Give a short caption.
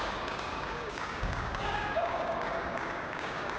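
Badminton hall during play: sharp racket-on-shuttlecock strikes and short shoe squeaks from several courts, over a murmur of voices in a reverberant hall.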